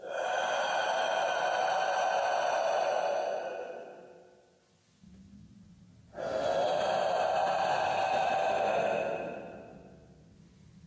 sigh breath ghost slow clean version-5 (215-v2) Han van Bakel
Abraçant (Embrace)
Molt- (Multi-)
Talenti (Talented (persons/beings) )
Riu (Flowing)
Agrupació (Bundling)
Radiant (Glow/Radiate) toGETHER
AMTRAR
ghost, sigh, breathing, van, han, beneden-leeuwen, breath, slow